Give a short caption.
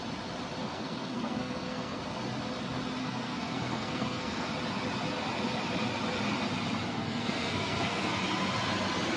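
Steady vehicle engine running, heard from inside the cab while driving through floodwater, with faint indistinct voices.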